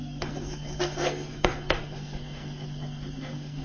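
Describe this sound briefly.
Chalk scratching and tapping on a chalkboard as a sentence is written out by hand, in short irregular strokes.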